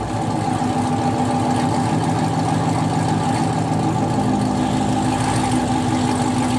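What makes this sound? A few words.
car exhaust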